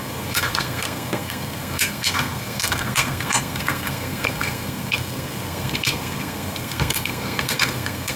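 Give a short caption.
Irregular small sharp clicks and taps of fingers working on a laptop's WiFi card, as the two antenna leads are clipped back onto its connectors and their cables pressed into place.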